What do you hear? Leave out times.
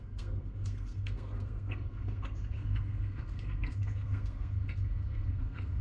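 A person biting into and chewing food off a skewer: many small clicks and mouth sounds.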